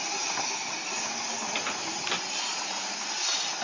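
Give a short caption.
A 15-inch-gauge geared steam locomotive with V-formation cylinders, hissing steadily as steam escapes low by its wheels, as from open cylinder drain cocks.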